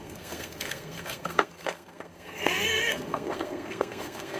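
A dog gives a short, high, wavering whine about halfway through, after a few sharp clicks.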